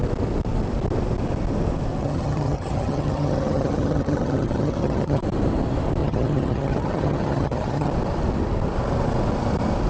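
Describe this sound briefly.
Kawasaki Ninja 650's parallel-twin engine running at road speed, under steady wind and road rumble at the camera.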